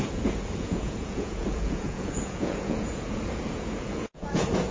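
Moving Indian Railways passenger train heard from inside the coach through an open window: a steady rumble with irregular knocks of the wheels running over the rails. The sound cuts out for an instant about four seconds in, then returns with more knocking.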